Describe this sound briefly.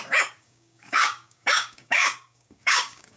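Nine-week-old mixed-breed puppies yapping: short, sharp, high barks in quick runs of two to five, with brief pauses between runs.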